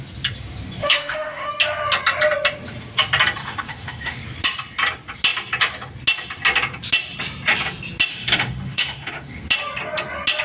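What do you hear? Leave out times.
Sharp, irregular metal clicks of a hand wrench working the bolts of a Daihatsu Gran Max's left engine mount, loosening it for removal.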